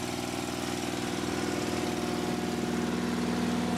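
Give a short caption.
Sears SS/16 garden tractor's Onan 16 hp twin-cylinder engine idling steadily after a warm start, with a slight valve tick that the owner places at the front cylinder.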